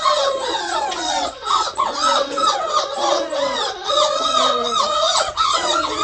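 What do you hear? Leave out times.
A litter of beagle puppies whining and squealing together, many high cries overlapping without a break.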